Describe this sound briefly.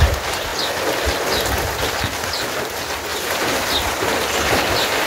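Steady hiss of rain falling on the fields and vegetation.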